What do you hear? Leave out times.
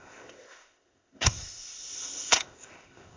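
Asahi Pentax 35 mm SLR's focal-plane shutter and mirror firing several times, each release a sharp mechanical click. At the slower settings the opening and closing are heard as separate clicks.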